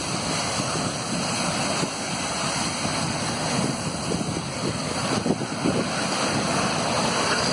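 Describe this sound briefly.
Fire hose nozzles spraying fog-pattern water onto a burning fuel-pool fire: a loud, steady rushing hiss of spray and burning fire.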